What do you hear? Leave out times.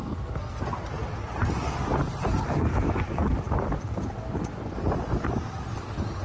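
Wind buffeting the microphone.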